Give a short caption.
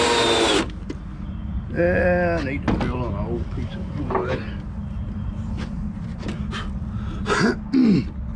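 Cordless drill running in several bursts, each spinning up and winding down.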